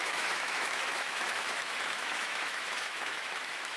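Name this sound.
applause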